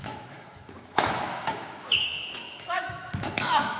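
Badminton rally in a reverberant gym: two sharp racket strikes on the shuttlecock about a second in, half a second apart, then sneakers squeaking on the hall floor as the players move.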